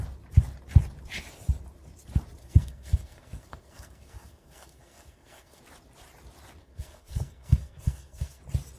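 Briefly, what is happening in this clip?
Silicone spatula mixing crumbly shortbread dough in a glass bowl.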